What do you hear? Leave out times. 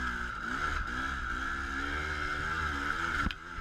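KTM 250 dirt bike engine revving up and down again and again under the rider's throttle on a trail, with brief dips as the throttle is rolled off. A steady hiss runs over it.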